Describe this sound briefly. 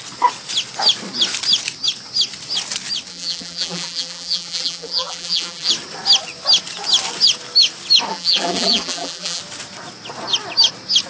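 Young chicks peeping.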